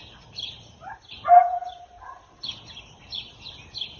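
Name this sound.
dog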